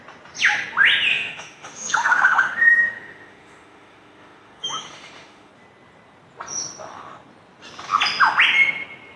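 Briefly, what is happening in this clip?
Superb lyrebird singing.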